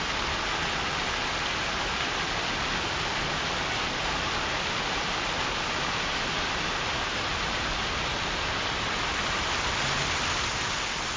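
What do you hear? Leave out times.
Fountain jets splashing into a reflecting pool.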